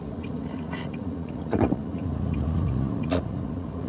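A Toyota's engine and tyres, heard from inside the cabin while it drives slowly; the low engine hum grows louder about halfway through. Two sharp clicks about a second and a half apart.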